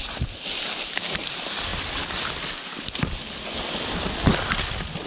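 Mountain bike rolling fast over a rough dirt trail: a steady rush of tyre noise that starts suddenly, broken by a few sharp knocks as the bike hits bumps.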